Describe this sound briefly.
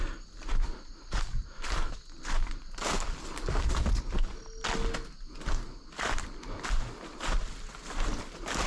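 Footsteps crunching through dry leaf litter and brushing past undergrowth, walking at an irregular pace through dense forest brush. A steady faint high-pitched hum sits behind.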